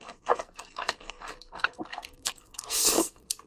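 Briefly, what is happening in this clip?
Close-miked slurping and chewing of jjajangmyeon, wheat noodles in thick black bean sauce: a steady run of wet smacks and clicks.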